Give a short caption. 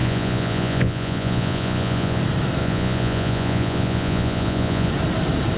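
Steady wind rushing over the microphone in the open.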